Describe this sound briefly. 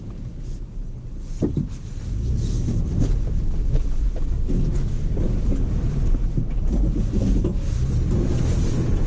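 Toyota truck driving along a rough, muddy farm track: a low, steady engine and tyre rumble with scattered knocks from the bumps.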